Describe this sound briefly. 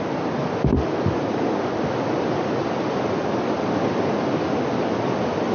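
A swollen river rushing over rocks in whitewater cascades, making a steady, full rush of water. The river is running high with winter rain.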